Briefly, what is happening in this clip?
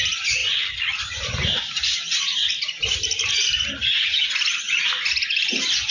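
A flock of budgerigars chattering and chirping continuously, a dense mix of many overlapping short calls, with short low knocks and thumps scattered throughout.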